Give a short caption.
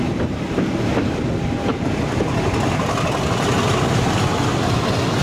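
Pair of English Electric Class 50 diesel locomotives hauling a train at speed, heard from just behind them: steady running with wheels clicking over the rail joints.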